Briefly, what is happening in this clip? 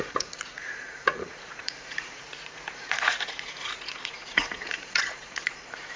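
A person biting into and chewing fried samosas: irregular crisp crunches of the flaky pastry shell, with chewing between the bites.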